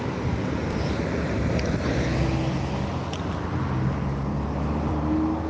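A pickup truck driving past on the road, a steady low engine and tyre rumble.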